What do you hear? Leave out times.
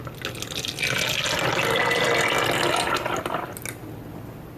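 Liquid soap batter poured from a stainless pot into plastic containers in two long, splashing pours, with a few light knocks of containers before them.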